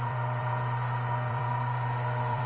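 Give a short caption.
Electric gyro of a Luftwaffe Fl.22415-1 artificial horizon (Wendehorizont) running on its first power-up: a steady hum with a high whine.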